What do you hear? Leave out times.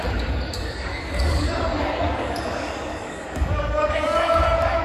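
Basketball dribbled on a hardwood gym floor during game play, with players, coaches and spectators calling and talking. Everything echoes in the large gym.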